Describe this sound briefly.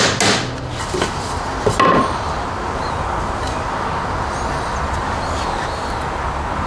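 Claw hammer driving nails part-way into a wooden board, in quick runs of sharp blows with short pauses between the runs.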